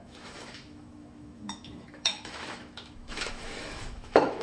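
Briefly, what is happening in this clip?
Blue-and-white ceramic bowls and plates clinking against each other as they are unwrapped from newspaper: a few sharp clinks, some with a short ring, with the newspaper wrapping rustling in between.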